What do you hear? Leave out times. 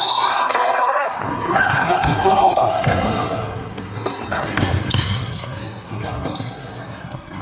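Live basketball game sound in an echoing gym: a ball bouncing on the hardwood, sneakers squeaking, and players shouting words that cannot be made out.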